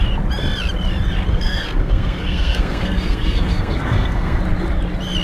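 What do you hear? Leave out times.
A flock of seabirds calling, with many short high cries repeating and overlapping over the steady low rumble of a small motorboat and wind.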